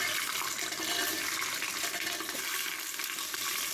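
Whole peeled shallots dropped into hot oil in a pressure cooker, starting a sudden loud sizzle that goes on as a steady frying hiss.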